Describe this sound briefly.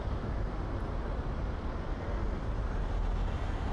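City street traffic: a steady rumble of passing vehicles.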